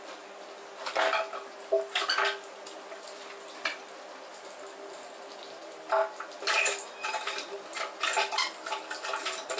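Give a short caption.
Cat eating from a plastic food bowl on a tile floor.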